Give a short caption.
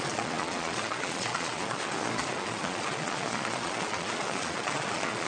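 Hailstorm with heavy rain: hailstones and rain pelting hard pavement, a loud steady hiss dotted with many sharp clicks of individual stones striking.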